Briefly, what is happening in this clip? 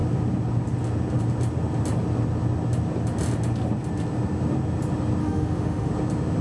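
Cabin noise aboard a JR Shikoku 2700 series diesel railcar at speed: a steady drone from the running gear and its underfloor diesel engine, over the rumble of wheels on rail. A few faint high clicks come in along the way.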